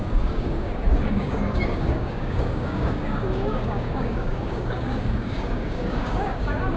大隆路黃昏市場, Nantun Dist., Taichung City - Walking in the traditional market
walking in the Evening market, Traffic sound
Taichung City, Taiwan, 29 April 2017